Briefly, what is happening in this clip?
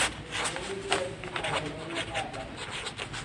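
Ballpoint pen scratching faintly on paper as a hand writes a few words in cursive.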